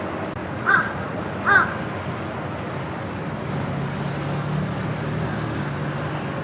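A crow cawing twice, a little under a second apart, over a steady background hiss.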